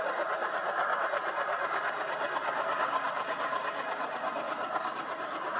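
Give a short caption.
Two ALCo WDM-3A diesel-electric locomotives working together, their 16-cylinder ALCo 251 engines chugging with a fast, steady pulsing beat as they haul a passenger train.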